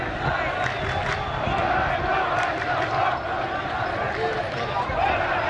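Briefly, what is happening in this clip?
A large crowd of street protesters shouting, many voices at once, loud and continuous.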